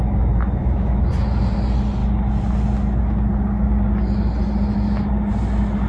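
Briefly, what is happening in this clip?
Steady low rumble and hum of a running engine or motor, with a few faint ticks.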